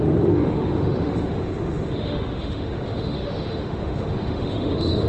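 Birds chirping in short high calls, several through the second half, over a steady low rumble.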